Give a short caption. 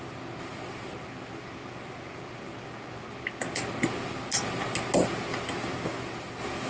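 Small wet mouth clicks and lip smacks from someone tasting a sip of whisky.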